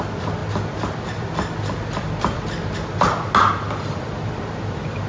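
Chef's knife chopping carrot on a wooden cutting board in quick even strokes, about three a second, with two louder knocks about three seconds in; the chopping then stops, leaving a steady low hum underneath.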